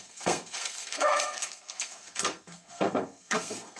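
A hard plastic carrying case being handled and opened: a series of sharp clicks and knocks from its latches and lid. About a second in comes one short, loud, pitched yelp.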